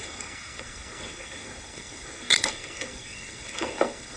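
Hand cutters snipping off the surplus lawn mower pull-cord rope: a pair of sharp clicks close together about two and a half seconds in, followed by a few faint handling ticks near the end.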